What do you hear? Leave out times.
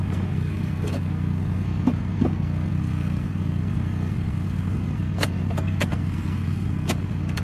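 Wood-Mizer LT15 band sawmill's gas engine running slowly.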